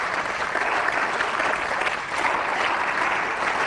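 Many people applauding at a steady level.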